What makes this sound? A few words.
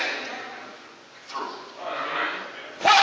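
preacher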